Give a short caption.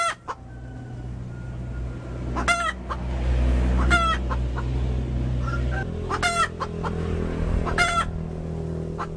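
A hen calling.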